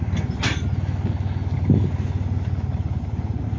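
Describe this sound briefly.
Hattat farm tractor's diesel engine running steadily while small straw bales are loaded into a metal trailer.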